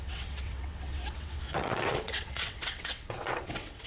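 Sandpaper rubbed by hand around the cut end of a 3/4-inch schedule 40 PVC pipe to knock off the burrs: a rasping rub about two seconds in, followed by a run of short scratchy strokes. A steady low hum sits underneath.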